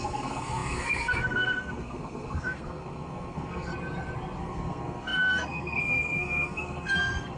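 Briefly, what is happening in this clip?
Metra bilevel commuter train's passenger cars rolling past close by: a steady rumble of steel wheels on the rails with short, high metallic squeals on and off.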